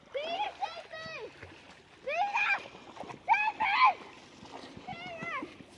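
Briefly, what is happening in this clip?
A toddler's voice: a string of short, high babbling calls and squeals, with light splashing of small feet in shallow water at the shoreline.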